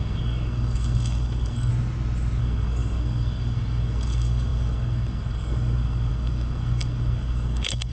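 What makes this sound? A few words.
revolver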